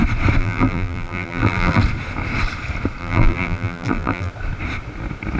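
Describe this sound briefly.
Water sloshing and splashing around a wader's legs while wading a shallow, rocky river, with irregular knocks and thumps, over the steady rush of the river.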